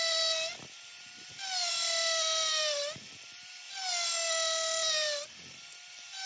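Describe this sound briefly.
Cordless drill drilling into brick with a masonry bit, run in about five short bursts. Each burst is a motor whine that sags in pitch as the bit bites into the wall.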